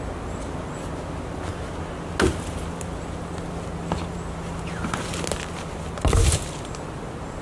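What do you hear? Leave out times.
Hatchet chopping a birch branch.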